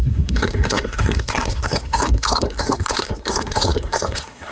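Water splashing in a quick run of small splashes, about three or four a second, over a low rumble that fades out near the end.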